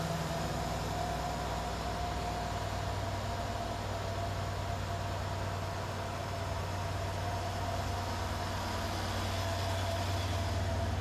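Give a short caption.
A 2013 Mercedes-Benz SL550's engine idling steadily.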